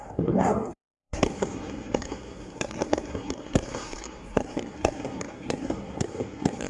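Fireworks and firecrackers going off all around: a dense, irregular run of sharp bangs over steady crackling. The sound cuts out completely for a moment about half a second in.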